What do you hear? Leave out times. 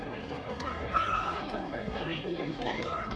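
Children and adults talking and calling out on a tee-ball field.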